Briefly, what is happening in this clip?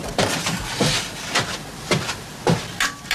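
A few scattered knocks and clicks.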